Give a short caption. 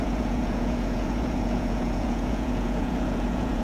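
Steady low hum over a constant background hiss, with no change through the whole stretch.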